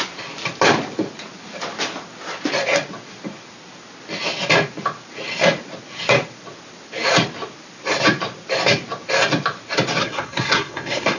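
Twca cam (Welsh crooked knife) slicing shavings from a fresh green cherry bowl: a run of short scraping cuts, about one to two a second, with a brief pause a third of the way in.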